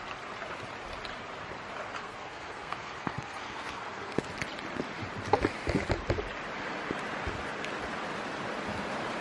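Heavy rain falling steadily. A cluster of short knocks and clicks comes around the middle, loudest about five and a half seconds in.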